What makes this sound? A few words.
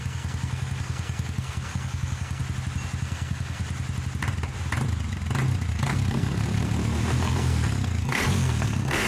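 motorcycle exhaust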